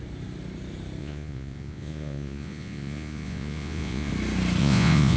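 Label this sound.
motorcycle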